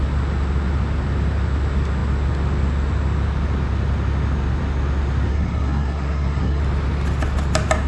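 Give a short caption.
A steady low hum with a hiss over it, unchanging throughout.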